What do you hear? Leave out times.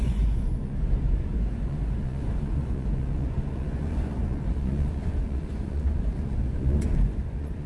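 Car driving, heard from inside the cabin: a steady rumble of engine and road noise with air coming through an open window.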